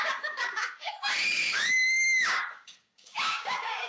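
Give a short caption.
Repeated loud, high-pitched screaming.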